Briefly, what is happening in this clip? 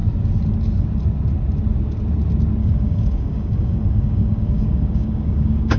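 Steady low rumble of a car's road and engine noise, heard from inside the moving car. A faint whine wavers slightly in pitch, and there is a single sharp click late on.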